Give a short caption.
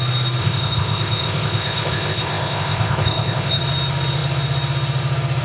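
A set of Montana Rail Link SD70ACe diesel locomotives working as mid-train helpers in a coal train, their engines giving a loud, steady deep drone as they pass.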